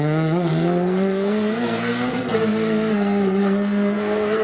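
Renault Clio rally car's engine revving hard through a corner: the pitch dips, then climbs as the car accelerates away and holds high and steady. It cuts off abruptly near the end, where a different engine takes over.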